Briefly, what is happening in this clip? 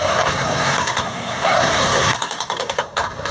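Corded electric DC screwdriver whirring in short bursts as it backs out the screws of a laptop's bottom cover, mixed with a rapid run of clicks and taps as the cover is worked loose.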